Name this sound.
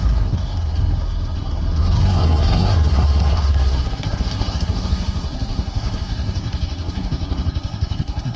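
utility vehicle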